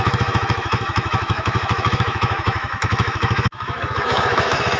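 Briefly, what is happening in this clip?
Engine running with a fast, even chugging.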